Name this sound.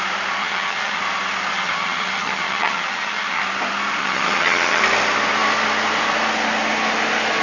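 backhoe loader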